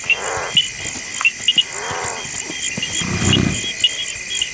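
Crickets chirping steadily at night, with three soft, low animal calls about half a second, two seconds and three and a half seconds in, the last the deepest.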